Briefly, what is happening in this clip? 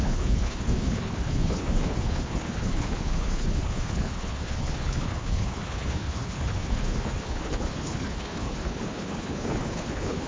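Steady rain with rumbling thunder.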